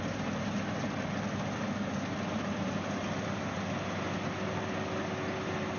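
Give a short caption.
Crawler rice combine harvester running steadily while it cuts rice, a constant engine drone with a low hum.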